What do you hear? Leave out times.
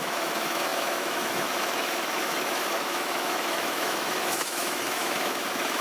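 Small gasoline engine of a bandsaw sawmill running steadily, not cutting.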